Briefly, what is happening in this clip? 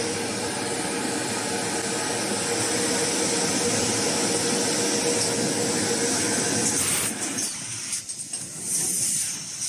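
Toilet roll bundling machine running: a steady mechanical din with a constant hum through it. The noise drops and turns uneven.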